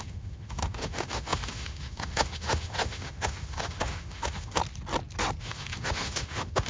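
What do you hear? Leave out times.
Small knife scraping and cutting at the stem of a freshly picked bolete mushroom: a steady run of many short, irregular scratches and clicks.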